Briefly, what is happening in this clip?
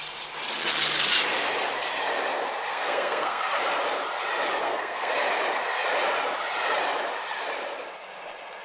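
Class 52 'Western' diesel-hydraulic locomotive with twin Maybach engines working hard up a bank.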